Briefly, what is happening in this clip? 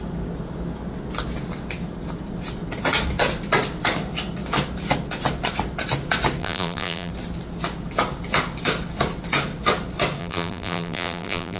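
A deck of tarot cards being shuffled overhand by hand. A few soft, scattered card snaps come first.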